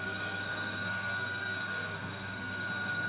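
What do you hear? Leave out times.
Arcobaleno Stella pasta extruder running its mixing cycle, its mixing arm turning semolina and water: a steady motor hum with constant high whining tones.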